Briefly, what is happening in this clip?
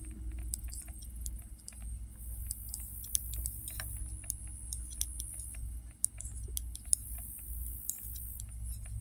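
Knitting needles clicking and tapping against each other in light, irregular ticks as stitches are worked, over a steady low rumble.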